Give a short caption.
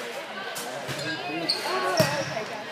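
Volleyball being struck in an echoing gym: sharp slaps of hands on the ball.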